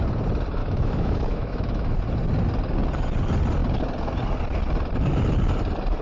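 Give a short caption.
KTM 690 Enduro R's single-cylinder engine running as the motorcycle is ridden along a loose off-road trail, loud and unbroken.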